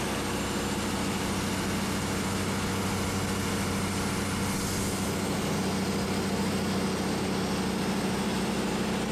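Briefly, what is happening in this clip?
Wood-Mizer portable sawmill's engine running steadily.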